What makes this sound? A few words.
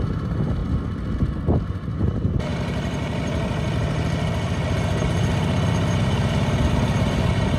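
tractor engine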